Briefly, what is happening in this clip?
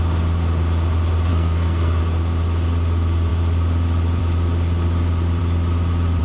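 Cessna 150's four-cylinder Continental O-200 engine and propeller at takeoff power, a loud steady drone heard inside the cabin through the takeoff roll, liftoff and initial climb.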